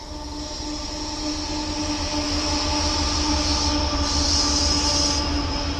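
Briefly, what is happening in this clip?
Amtrak GE P42DC Genesis diesel locomotive approaching under power, its engine drone growing louder as it nears.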